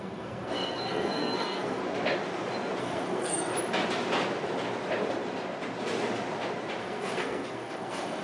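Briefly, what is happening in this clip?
Bakery kitchen noise: a steady machine rumble with frequent knocks and clatter of metal loaf tins and baking trays as loaves are handled.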